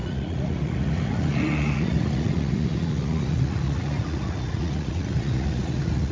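Steady low rumble of motorbike and scooter traffic passing along a busy street.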